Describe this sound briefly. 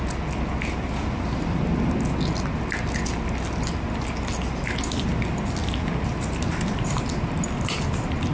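West Highland White Terrier chewing a toothbrush-shaped dental chew treat: faint, irregular small crunching clicks.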